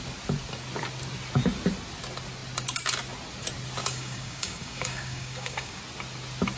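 Irregular small clicks, taps and knocks as hands handle a chainsaw crankcase and fit a wire and small plastic parts onto it, with a quick cluster of clicks about two and a half seconds in. A faint steady low hum runs underneath.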